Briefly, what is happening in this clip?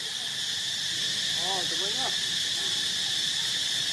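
Steady high-pitched insect drone, with a few faint short calls now and then.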